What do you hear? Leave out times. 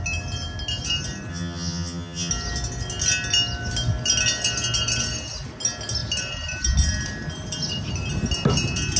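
Wind chimes tinkling steadily, and about five sharp knocks spaced through it as thrown knives strike the target.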